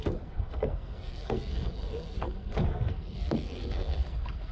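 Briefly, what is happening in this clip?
Wind and sea water rumbling around a small boat.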